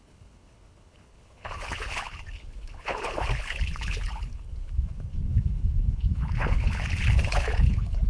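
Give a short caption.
Water being scooped by hand from a pond and splashed onto a face, in four short bursts of splashing and trickling over a low rumble.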